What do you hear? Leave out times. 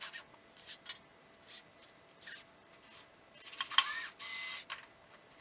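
DeWalt cordless drill drilling holes into the steel frame.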